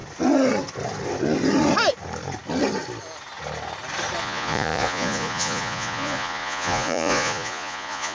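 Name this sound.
tiger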